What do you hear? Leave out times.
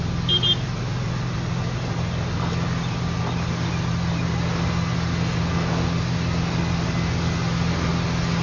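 A 4x4's engine running steadily as it drives slowly through floodwater, a constant low drone.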